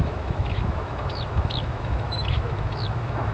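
A small bird calling faintly with short, high notes that fall in pitch, about eight of them at uneven intervals, over a steady low outdoor rumble with a click about a third of half a second in.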